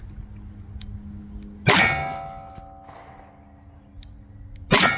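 Two shots from a 2-inch revolver firing .38 Special +P Federal 158-grain semi-wadcutter hollow points, about three seconds apart. Each sharp crack is followed by a metallic ring that fades over about a second.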